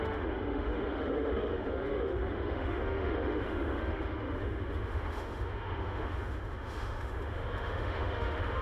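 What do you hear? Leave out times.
Airbus A380's four jet engines running at high power during the landing roll-out on a wet runway, most likely in reverse thrust to brake hard.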